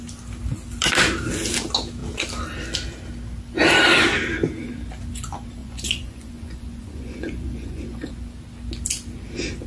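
Close-miked mouth sounds of a person chewing food, with a sharp click about half a second in and a short breathy rush around three and a half seconds in. A faint steady hum runs underneath.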